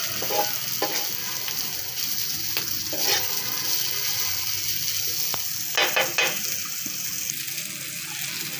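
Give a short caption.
Chicken keema frying on a hot tawa griddle: a steady sizzle under the scrape and clink of a metal spatula stirring and breaking up the mince.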